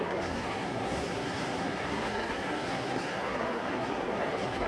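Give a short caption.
Intermodal freight train's container wagons rolling past at close range: a loud, steady rumble with a quick clatter of wheels over the rails and a faint high wheel squeal.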